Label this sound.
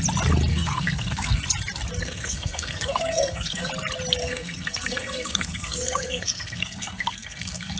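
waterfall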